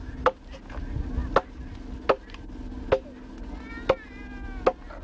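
Hand adze chopping into a block of wood: about six sharp strokes, a little under a second apart, as the rough shape is blocked out and the bark removed. A drawn-out animal call sounds behind the strokes near the end.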